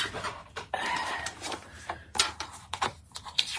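Cardstock being handled and slid across a cutting mat, with a short rustle about a second in, followed by several light taps and clicks as the crafting pieces are picked up and set down.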